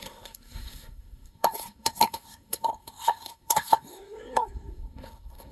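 Metal ladle and skimmer clinking against a metal cooking pot of greens: a run of sharp, ringing clinks in quick succession. A short rising-and-falling cry comes about four and a half seconds in.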